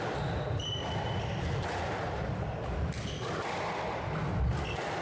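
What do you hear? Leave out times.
Squash rally: a squash ball thudding against the court walls and being struck by rackets, with a few short, high squeaks of court shoes on the wooden floor.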